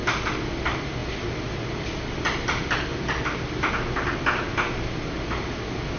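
Chalk writing on a blackboard: short, irregular taps and scrapes over a steady low room hum.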